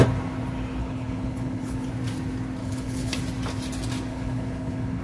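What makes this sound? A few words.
kitchenware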